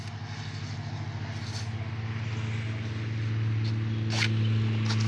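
A motor vehicle's engine running with a steady low hum that grows steadily louder as it approaches. A few sharp short strokes sound over it as a hand blade cuts into the date palm trunk.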